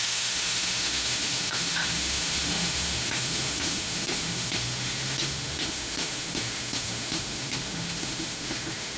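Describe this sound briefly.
Blended chili spice paste hitting hot oil in a wok.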